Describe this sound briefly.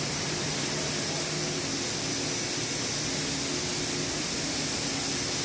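Thread covering machines running: a steady whirring hum from the spinning spindles and take-up rollers, with a thin high whine over it.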